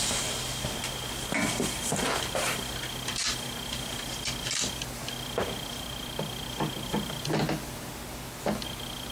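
Scattered light clicks and taps of statue parts being handled and pushed together, irregular and short, over a faint steady high-pitched tone that breaks off and returns.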